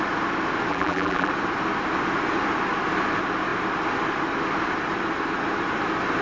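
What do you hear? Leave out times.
Steady engine and running noise of a Mitsubishi Fuso Rosa minibus, heard from inside the passenger cabin.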